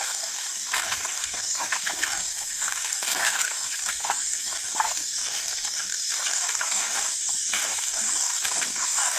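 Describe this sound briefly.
Water splashing and sloshing in short, irregular bursts, with a steady high hiss behind it.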